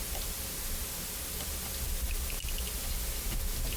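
Small scattered clicks and taps of a precision screwdriver tip working against the camera's plastic body as it is levered in a screw hole to pry a sealed piece loose, over a low rumble of the camera being handled. A few faint clicks come in the middle and one sharper click near the end.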